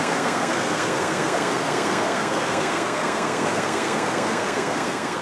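The Ganges in full flood: a swollen, fast torrent rushing with a steady, loud, unbroken noise of churning water.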